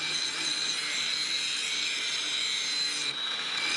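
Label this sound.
grinder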